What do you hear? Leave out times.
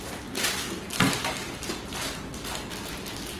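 Packaging being handled: rustling and crinkling of a laptop's protective sleeve as it is lifted out of its box and opened.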